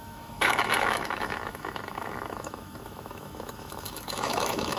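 Stingless-bee honey being sucked up through a thin plastic tube from opened honey pots: a crackly slurping of honey and air that starts suddenly about half a second in and fades, then comes again near the end.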